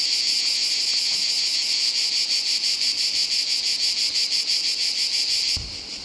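Chorus of cicadas, a loud, dense, rapidly pulsing high buzz. About five and a half seconds in it drops suddenly to a fainter chorus with a low rumble of wind.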